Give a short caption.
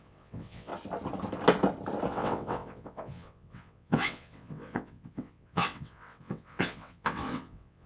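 Chef's knife slicing an onion on a plastic cutting board: the blade knocks against the board in irregular runs of quick strokes, with short pauses between runs.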